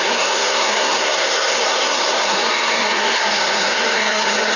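Hot-air popcorn popper running with a steady blowing drone and a constant low hum from its fan motor, heating the kernels before any popping.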